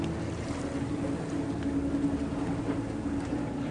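A boat's engine running steadily, a constant low hum with a droning tone, heard from inside the boat's cabin.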